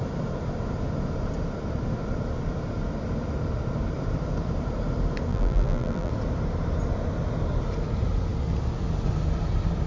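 Steady low rumble of a car driving slowly, heard from inside the cabin: engine and tyre noise with no sharp events.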